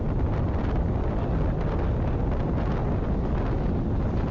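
Wind rushing and buffeting the phone's microphone at the open window of a moving electric local train, over the train's steady running noise.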